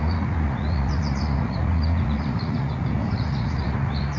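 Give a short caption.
Small birds chirping and trilling in short high phrases, over and under one another, with a steady low hum underneath.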